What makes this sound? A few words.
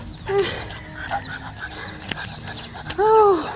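dog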